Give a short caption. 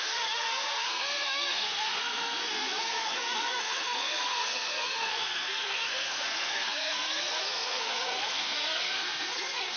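Several nitro RC buggies' small glow-fuel engines running at high revs together, their overlapping whines constantly rising and falling in pitch as the buggies accelerate and brake around the track.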